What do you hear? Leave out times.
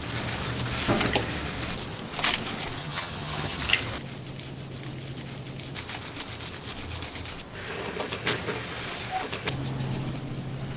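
Running water splashing in a pet-grooming bath tub as a cat is washed.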